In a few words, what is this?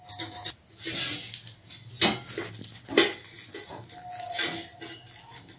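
spoon and bowl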